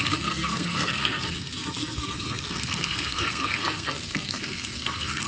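Chopped chilli and garlic sizzling in hot oil in a small frying pan, stirred with a spatula; a steady hiss.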